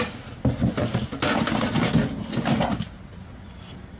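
Small cardboard box being handled and rummaged through, with loose small metal watch parts clattering inside: a run of uneven knocks and rattles that stops about three seconds in.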